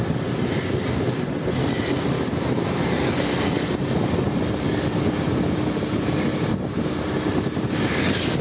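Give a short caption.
Motorbike engine running steadily while riding along a street, under a constant rush of wind and road noise.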